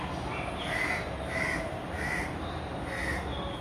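A bird calling, a run of about five short, repeated calls roughly half a second apart, over a steady low background rumble.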